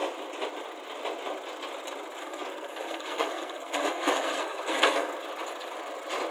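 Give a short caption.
Diesel engine of a JCB 3DX backhoe loader running under work, with irregular clanks and knocks.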